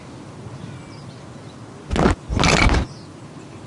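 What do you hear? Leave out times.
A few separate short knocks and scuffs from rubber boots on stone paving and a garden hose being handled.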